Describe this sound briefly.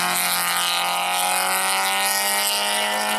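Peugeot 106 Rallye's 1.3-litre four-cylinder engine driven hard at racing speed, its revs climbing, holding and dropping again with gear changes and lifts.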